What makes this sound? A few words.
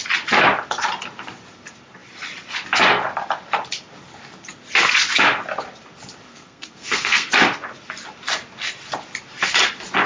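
book pages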